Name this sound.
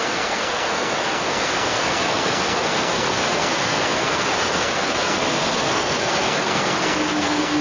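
whale call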